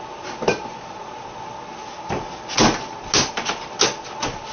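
Mini basketball striking the arcade hoop and bouncing around the room after a missed underhand shot: two loud knocks about three seconds in, followed by a quick run of lighter knocks.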